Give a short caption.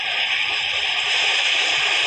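Rushing, splashing water.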